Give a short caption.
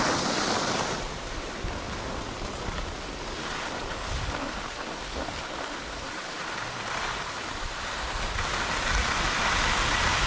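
Wind rushing over the microphone of a skier's action camera during a fast descent, mixed with skis hissing and scraping on groomed snow.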